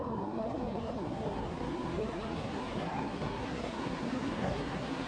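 Waterfall: white water pouring steadily down a rocky river cascade.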